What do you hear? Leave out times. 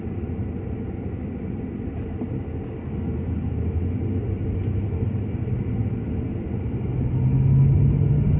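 Car engine and road noise heard from inside the cabin: a steady low running sound while stopped at the light.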